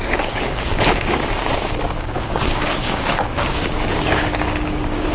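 Fabric rustling in irregular bursts as a sheet is pulled out and handled, over wind buffeting the microphone.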